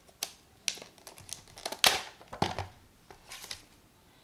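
Clear plastic clamshell packaging being pried open and handled, giving a string of sharp plastic clicks and crinkles, loudest about two seconds in.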